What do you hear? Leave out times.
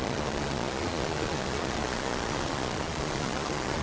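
Fast river rapids rushing over boulders: a steady, unbroken noise of water.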